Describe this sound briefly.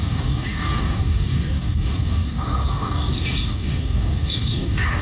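Birds calling.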